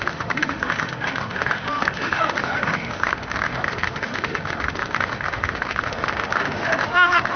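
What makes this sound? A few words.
voices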